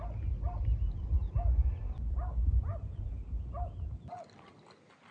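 An animal giving about ten short calls, each rising and falling in pitch, spaced irregularly half a second to a second apart. Underneath is a low rumble on the microphone that stops about four seconds in.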